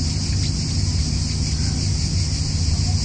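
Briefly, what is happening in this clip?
Outdoor dusk ambience: a steady high chirring of insects over a constant low rumble.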